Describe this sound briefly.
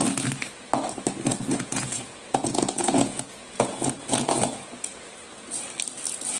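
Broken slate pencil pieces crunching and grating as they are pressed and ground with a pestle in a bowl, in irregular bursts of gritty crackling.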